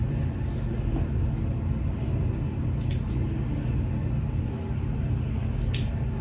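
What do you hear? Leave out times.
Steady low rumble of background room noise, with a few faint light clicks as a flat iron is clamped and drawn through wig hair.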